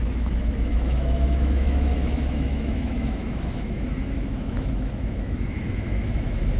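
Steady low rumble of road traffic, strongest in the deep bass, without distinct events.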